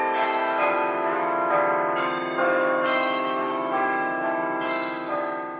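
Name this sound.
bell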